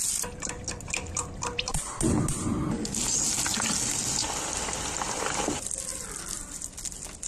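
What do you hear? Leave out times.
Close-miked kitchen sounds.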